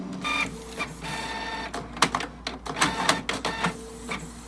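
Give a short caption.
Canon ink-tank inkjet printer printing a page.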